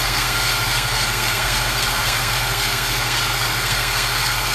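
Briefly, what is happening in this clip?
Steady low hum and hiss with a faint constant high whine, the noise floor of an old silent 16mm film's transfer to tape.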